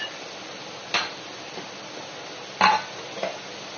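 Onion-tomato masala frying in oil in a steel kadai, a steady sizzle, with two sharp metal clinks from utensils, one about a second in and a louder one near the end.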